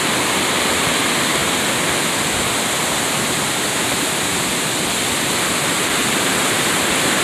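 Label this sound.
stream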